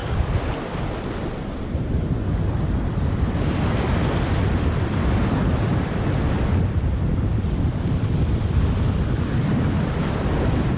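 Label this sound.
ocean waves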